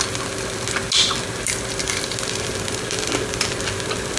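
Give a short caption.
Crispy fried chicken wings being bitten and chewed: scattered short crunches and clicks.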